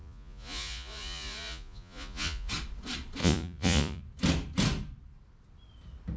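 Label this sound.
cordless drill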